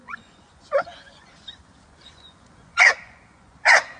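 A young American Staffordshire terrier barking in sharp single barks: one at the start, two more about three and four seconds in, with a few fainter short yelps in between.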